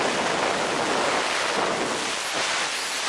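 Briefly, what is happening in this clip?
Freefall wind rushing over the skydiver's helmet-mounted camera as a steady roar of air noise.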